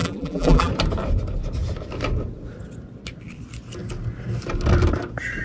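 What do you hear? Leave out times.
Scattered clicks, taps and knocks of hand work inside a metal air handler cabinet: wire connectors pulled and tools handled around the blower assembly.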